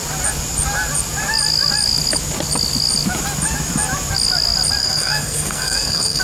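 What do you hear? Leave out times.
A flock of geese honking, many short overlapping calls throughout.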